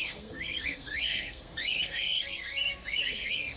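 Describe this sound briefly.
A flock of cockatiels calling.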